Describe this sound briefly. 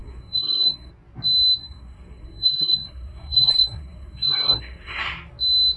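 Sublimation mug heat press beeping.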